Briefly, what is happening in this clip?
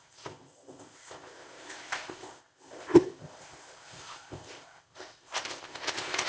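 Crumpled kraft packing paper rustling and crinkling as it is pulled about inside a cardboard box, with the box's flaps scraping.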